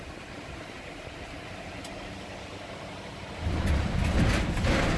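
Vehicle running at low speed, heard from inside the cab: a steady low rumble that turns much louder about three and a half seconds in.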